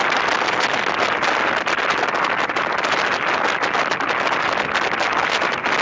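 Steady rush of wind buffeting the microphone over the road noise of a moving vehicle, with constant fluttering and no distinct events.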